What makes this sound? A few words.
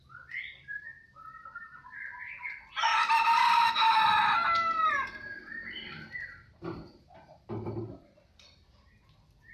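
rooster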